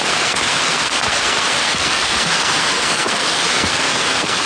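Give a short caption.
Steady rush of a waterfall and its stream, an even wash of water noise with scattered faint clicks over it.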